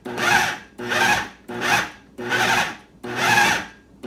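KitchenAid food processor pulsed five times in quick succession, each short burst of motor whine mixed with the thick oat-and-flour dough churning against the bowl, about 0.7 s apart. It is being pulsed to bring the mixture together into a ball.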